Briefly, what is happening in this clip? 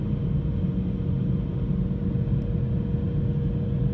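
Airliner cabin noise in flight: the jet engines and airflow make a steady low drone, with a constant hum from the engines laid over it.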